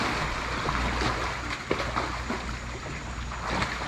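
Swimming-pool water splashing and sloshing around a person in chest waders and a belted surf top who has just jumped in. The entry splash is loudest at the start and settles into steady churning with small splashes as he flounders at the surface.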